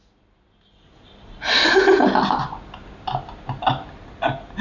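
A young man laughing: silence at first, then a long burst of laughter about one and a half seconds in, followed by short separate bursts of laughter that build up again near the end.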